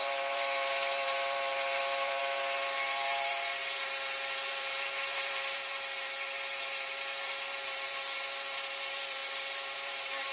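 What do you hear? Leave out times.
A milling machine's spindle running with a 5/16 in end mill cutting through 5 mm steel angle: a steady machining whine with several fixed tones.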